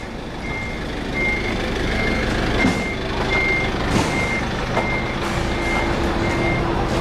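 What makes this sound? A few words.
reversing alarm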